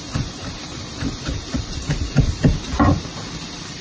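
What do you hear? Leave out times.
Potatoes sizzling in a frying pan on a gas flame, stirred and knocked about with a wooden spatula, with a kitchen knife chopping greens on a wooden cutting board in runs of quick, even knocks.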